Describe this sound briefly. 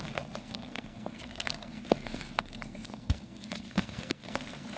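Hands crushing and squeezing damp, dyed gym chalk in water: dense, crumbly crackling, with a few sharp snaps as chunks of chalk break apart.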